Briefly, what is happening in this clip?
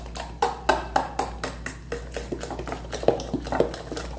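A fork beating a wet cake batter of egg, sugar and margarine by hand in a glass dish.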